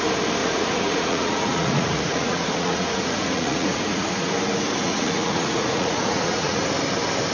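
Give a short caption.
MultiCam CNC router running with its dust-extraction vacuum on: a steady rushing hum with a constant mid-pitched tone.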